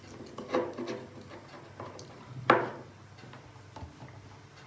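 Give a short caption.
A few short knocks of a knife on a cutting board, chopping garlic cloves.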